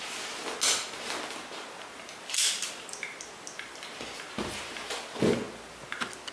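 Handling sounds of a small steel pocket pistol: two sharp clicks, then two dull knocks about four and a half and five and a half seconds in as it is picked up and set back down on a cloth-covered table, with a few light clicks after.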